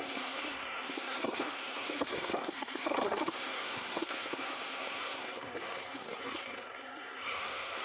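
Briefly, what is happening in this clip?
Motorcycle engine running as it rides along a dirt and sand road, mixed with wind and road noise.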